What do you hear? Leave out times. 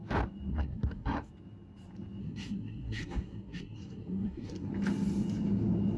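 A few sharp knocks and clatters of a yogurt tub being taken from a supermarket chiller.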